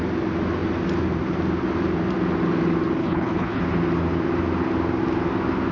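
Diesel engine of an inland cargo barge under way, a steady low drone that holds without change.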